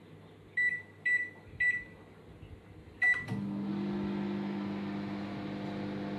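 LG convection microwave oven's keypad beeping three times as the cooking time is entered, then a fourth beep as it is started, after which the oven runs in microwave mode with a steady hum.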